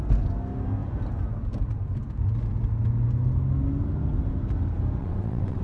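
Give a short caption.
Porsche Boxster S's 3.2-litre flat-six engine heard from inside the cabin while driving, rising in pitch several times as the car accelerates, over a steady low road rumble.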